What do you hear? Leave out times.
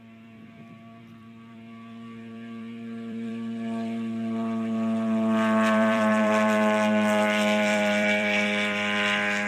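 Aerostar unmanned aircraft's engine and propeller droning steadily.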